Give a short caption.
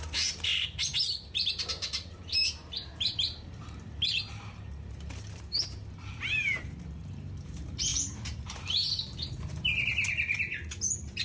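Green leafbird (cucak hijau) calling: a varied, busy run of sharp chirps, squawks and sweeping whistled notes, with a low steady hum beneath.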